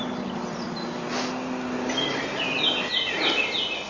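A small songbird sings a short phrase of quick, repeated, downward-sliding high notes about two and a half seconds in, over the steady background hiss of open woodland.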